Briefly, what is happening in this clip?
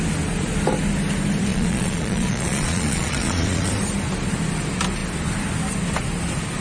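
Steady road traffic noise with a low hum, and a few light clicks.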